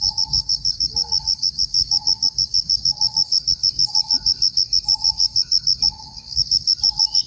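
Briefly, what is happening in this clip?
Insects trilling loudly and steadily in a fast, high-pitched pulse.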